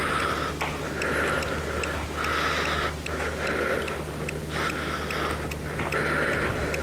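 EMF meter clicking steadily, about three ticks a second, while switched on to sweep for readings. Under it, a soft hiss comes and goes about once a second.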